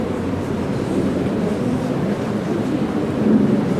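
Children's choir singing, picked up as a muffled, rumbling blur without clear words.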